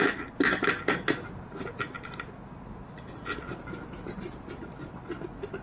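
A screwdriver working the screw terminal of an LED power supply while wires are fed in: about five sharp scratchy clicks of metal on metal in the first second and a half, then only faint light scrapes.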